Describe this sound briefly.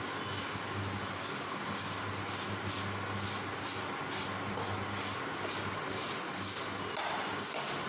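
Spatula repeatedly stirring and scraping ground urad dal stuffing in a nonstick pan as it is roasted with spices, with a light sizzle and a steady low hum from the induction cooktop.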